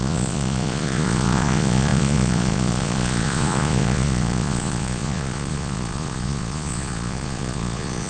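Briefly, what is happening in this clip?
Motor vehicles passing on a nearby road.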